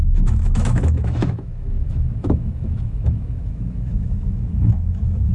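Steady low rumble of a fishing boat's outboard motor running at slow trolling speed, with a burst of crinkling and clicking about half a second in and a few single clicks later.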